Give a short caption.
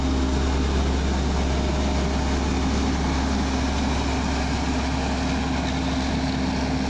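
Diesel engine of a Bomag tandem asphalt roller running steadily as it compacts fresh asphalt, a continuous low hum with a steady drone above it.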